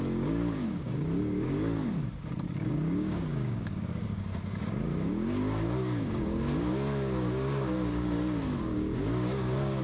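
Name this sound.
UTV engine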